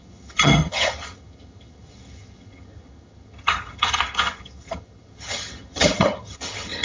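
A slice of toast set down on a ceramic plate with a sharp knock, then a spatula scraping and tapping on the plate several times as a carrot-and-onion fried egg is slid off it onto the toast.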